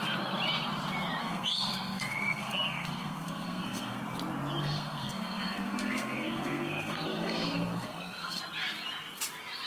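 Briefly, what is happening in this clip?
Small birds chirping and calling again and again in the background.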